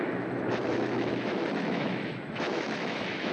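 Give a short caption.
Battle din of artillery and gunfire.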